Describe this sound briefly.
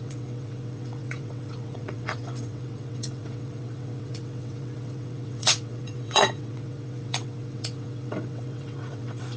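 Cooked crab being eaten by hand: scattered sharp cracks and clicks of shell breaking.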